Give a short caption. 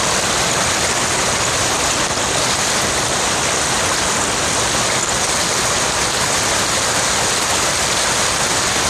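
Shallow creek running over rocks: a steady rush of flowing water.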